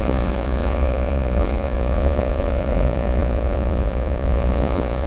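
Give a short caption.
Dual-sport motorcycle engine running at a steady pitch while riding a gravel dirt road, heard from a helmet-mounted microphone with wind noise and low rumble.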